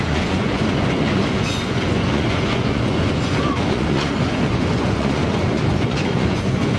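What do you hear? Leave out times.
A CC 201 diesel-electric locomotive (GE U18C) and its train of loaded ballast hopper wagons pass close by, engine running and wheels clacking over the rails.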